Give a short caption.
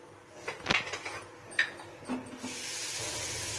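A wooden spatula scraping and stirring wheat flour that is roasting in ghee in a nonstick kadhai. A few knocks and scrapes come early on.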